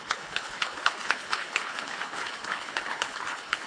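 Audience applauding, with a few nearby claps standing out at about four a second.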